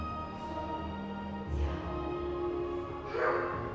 Atmospheric Cultural Centre
Wandering in the corridors of the centre the sounds of dancing and children facepainting come from behind doors and round corners. The piano is in a darkened wood panelled concert hall empty except for us.
16 June 2008